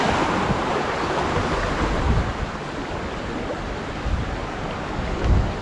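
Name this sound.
ocean waves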